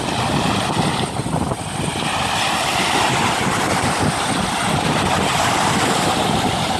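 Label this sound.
surf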